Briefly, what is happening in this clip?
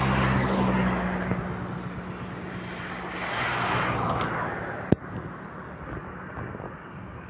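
An engine running somewhere out of sight.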